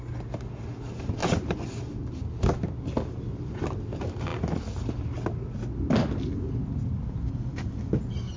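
Cardboard shipping box being tipped and handled, with irregular knocks, scrapes and rustles as its contents are worked out; the sharpest knocks come about a second and a half, two and a half and six seconds in.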